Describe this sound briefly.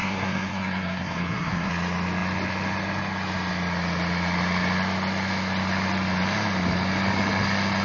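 Diesel engine of a Case IH Quadtrac four-track tractor running under load while pulling a disc tillage implement through the field, a steady drone.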